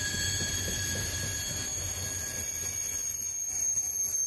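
Loaded coal hopper cars of a freight train rolling past on a curve: a steady rumble of steel wheels on rail, with high, thin wheel squeal from the wheel flanges grinding along the curved rail.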